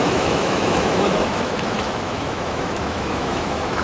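Sea surf washing and foaming among shoreline rocks: a steady rushing hiss of water.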